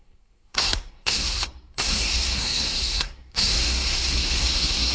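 Electric drill spinning a Diablo hole saw against the top of a new metal gas tank in five starts and stops, the last two runs over a second each. The saw walks across the metal instead of biting in.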